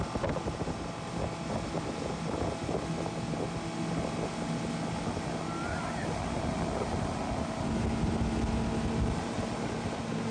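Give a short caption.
Yamaha 115 outboard motor running under way while towing an inflatable ride, with the rush of the boat's wake and wind on the microphone.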